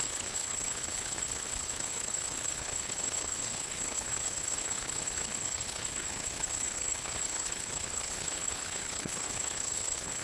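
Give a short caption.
Steady radio static hiss with a constant high-pitched whistle, from the audio channel of a 1.2 GHz analogue FPV video receiver.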